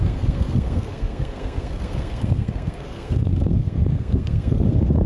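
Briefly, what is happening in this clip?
Wind buffeting the microphone of a camera riding on a moving bicycle: a loud, gusty low rumble that rises and falls throughout.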